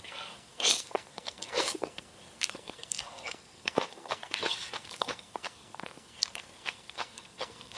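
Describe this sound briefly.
Close-miked chewing and mouth sounds of someone eating a soft cream-layered persimmon crepe cake, heard as irregular clicks and smacks.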